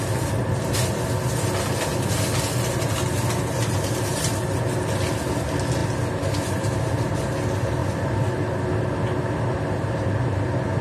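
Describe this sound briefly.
Steady hum and rush of a kitchen range hood fan running over a lit gas burner.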